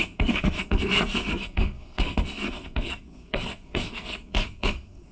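Chalk writing on a chalkboard: scratchy strokes broken by sharp taps, about two a second.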